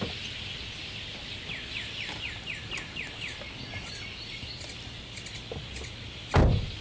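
A bird calling a run of quick downward-sliding chirps over a steady high outdoor hiss, then a single loud thump about six and a half seconds in: a car door being shut.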